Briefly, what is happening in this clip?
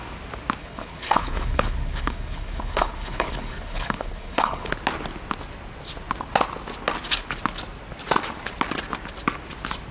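Tennis ball being hit against a practice wall: a run of sharp knocks from the racket strike.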